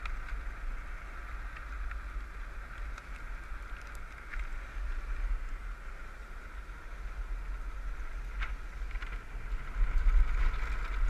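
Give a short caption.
Land-sailing cart running fast over hard beach sand: heavy wind buffeting on the camera microphone, with a steady higher hum from the moving rig and scattered short clicks and rattles.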